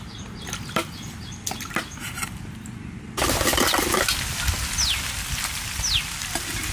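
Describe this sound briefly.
A large curved iron blade chopping raw mutton on a wooden board.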